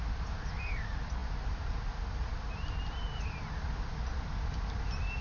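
Common starling giving three drawn-out whistles, each gliding up and then down in pitch, about half a second in, around two and a half seconds in and near the end, over a steady low rumble.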